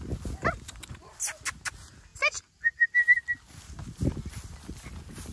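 Footsteps swishing through grass, with a few high squeaky glides and, about halfway through, a quick run of short, high whistled notes.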